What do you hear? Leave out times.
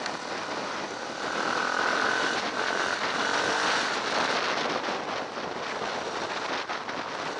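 Trail motorcycle ridden along a gravel track, heard from a camera on the bike.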